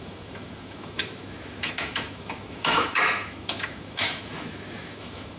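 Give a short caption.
A handful of short, sharp clicks and light knocks at irregular intervals: a hand tool working on the nuts that clamp the Shapeoko CNC router's aluminium extrusions as they are tightened.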